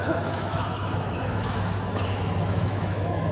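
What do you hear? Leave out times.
Busy indoor badminton hall.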